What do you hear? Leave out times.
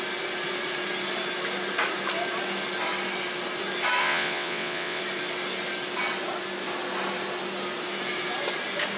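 TIG welding arc running steadily during a root pass on an alloy-steel pipe joint: an even hiss with a low steady hum underneath and a few faint clicks.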